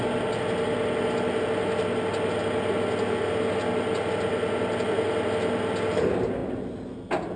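Blanchard 18-36 rotary surface grinder's electric drive running with a steady hum. It winds down near the end, and a sharp click follows.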